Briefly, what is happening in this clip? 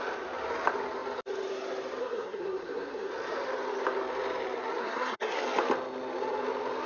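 Small electric motor and gears of a toy radio-controlled SUV whining as it drives through sand, over a grainy scraping. The sound breaks off abruptly several times and picks up again.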